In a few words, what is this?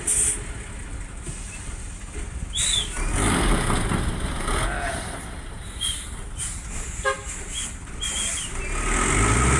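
truck engine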